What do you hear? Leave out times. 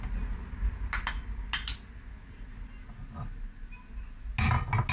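Wooden spoon scraping and knocking against a nonstick frying pan as food is scooped out onto a plate, with a few clinks.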